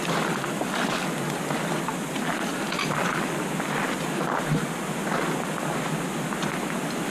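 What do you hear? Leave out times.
A hiker's footsteps on a dirt forest trail: faint, irregular crunches and scuffs at about walking pace.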